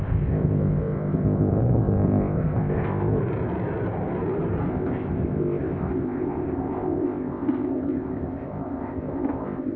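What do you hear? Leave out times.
F-16 Fighting Falcon's single jet engine running loudly through a flying display.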